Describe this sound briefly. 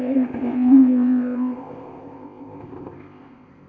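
Lamborghini Huracán Performante's naturally aspirated 5.2-litre V10 driven hard. Its pitch climbs and drops again at each gear change.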